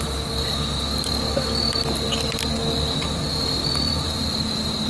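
Crickets trilling in a steady, continuous high-pitched chorus, with a few sharp clicks about two seconds in.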